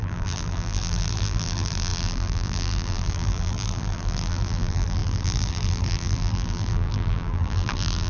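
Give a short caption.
Aerosol spray paint cans hissing in repeated bursts with short pauses, over a steady low rumble.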